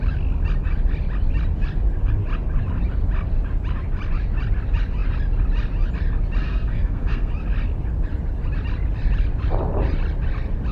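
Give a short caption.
Wild birds chirping and calling in many quick, short notes, over a steady low rumble.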